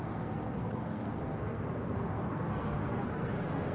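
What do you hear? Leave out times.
Steady outdoor background noise with a low rumble, like distant road traffic.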